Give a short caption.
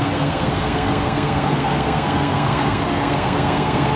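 Shinkansen traction motors whining steadily higher in pitch as a train accelerates away on a neighbouring track, over a steady low hum in an underground station.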